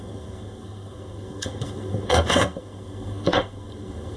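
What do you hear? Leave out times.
Scissors being handled and snipping: a scattered series of sharp clicks and snaps.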